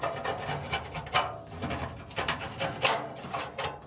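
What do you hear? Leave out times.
A handheld scraper scraping caked grease and gunk from the inside of a Weber SmokeFire pellet grill, in repeated irregular scraping strokes.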